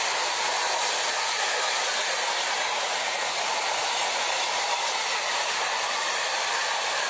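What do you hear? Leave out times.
Electric trains on a main line.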